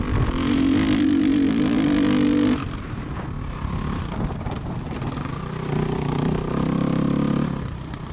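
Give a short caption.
Husqvarna TE510 dirt bike's single-cylinder four-stroke engine under way off-road, its revs rising and falling with the throttle.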